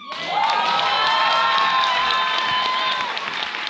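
A live audience applauding and cheering, with a long held shout of cheering carried over the clapping from about half a second in to about three seconds in.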